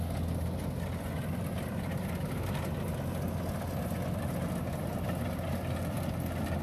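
Tracked rice combine harvester running steadily as it cuts the crop, its engine giving a loud, even drone.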